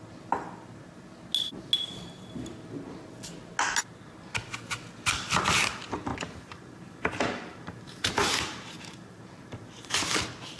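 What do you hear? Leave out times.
Kitchen knife slicing a Pink Lady apple.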